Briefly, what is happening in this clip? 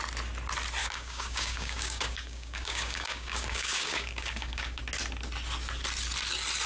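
Clear plastic blister pack crinkling and its cardboard backing tearing as a toy package is opened by hand, in crackly bursts with a few brief pauses.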